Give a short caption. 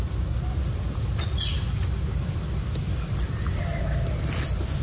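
Outdoor ambience dominated by a steady high-pitched insect drone over a low rumble. Short mid-pitched calls recur irregularly throughout, with a few faint clicks.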